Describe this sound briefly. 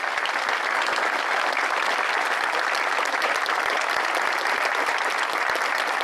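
Crowd applauding, a steady dense clapping of many hands.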